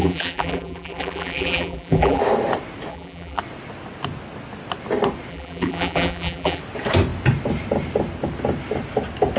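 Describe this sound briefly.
Metal clicks and knocks from a lathe chuck being adjusted by hand, its jaws set and tightened on a workpiece.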